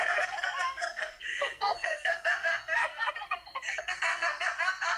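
A young woman laughing hard and continuously, in quick repeated bursts, heard over a video call.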